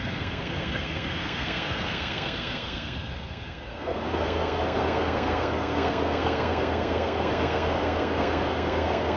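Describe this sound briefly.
Locomotive-hauled passenger train arriving slowly, Class 33 diesel leading, its coaches clicking over rail joints as they roll past.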